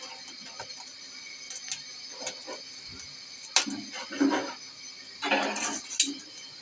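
Broiler chicken feet crackling and popping with sharp ticks as they roast in a gas burner's flame, the skin splitting as it nears done. About four and again five and a half seconds in come two louder scraping rattles of metal tongs against the stove grate.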